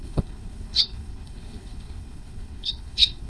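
Barn swallow nestlings giving short, high chirps: one about a second in, then two close together near the end, the last the loudest.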